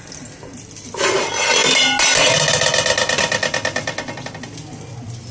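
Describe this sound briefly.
A steel bowl clatters against a metal pot.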